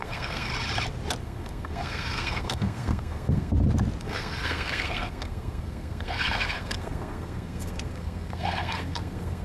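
Spinning reel cranked in short bursts about every two seconds, winding line in against a hooked gummy shark on a bent rod. Two low thumps, the louder about three seconds in and another near the end.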